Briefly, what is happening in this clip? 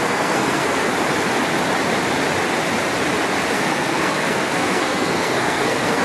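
Fast river water rushing and splashing steadily as it pours through a narrow channel and over and between the slats of a bamboo fish-trap platform.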